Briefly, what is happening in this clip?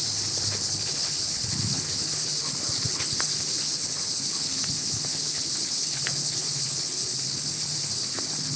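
A dense, steady, high-pitched chorus of cicadas buzzing.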